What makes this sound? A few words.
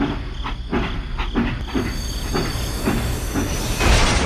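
toy train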